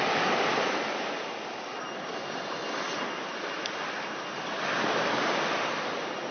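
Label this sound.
waves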